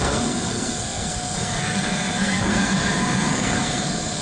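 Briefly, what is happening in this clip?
Excitech five-axis CNC machining center running, its spindle head moving over the work.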